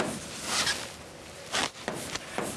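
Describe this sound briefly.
Coloured chalk on a blackboard: quick runs of scratching, tapping strokes as boxes are hatched in, with short pauses between the runs.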